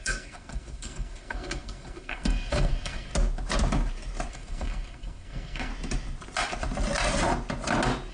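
Clicks, knocks and scraping as a 3.5-inch SATA hard drive is unclipped from its metal drive cage and pulled out of a desktop computer's sheet-metal case. It is an irregular series of sharp handling noises, loudest shortly before the end.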